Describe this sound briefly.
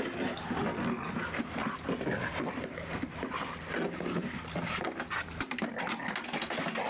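A dog playing rough with a plastic watering can: the can knocks, clatters and scrapes over and over across the patio and lawn as the dog pushes and bites it, with the dog's own noises mixed in.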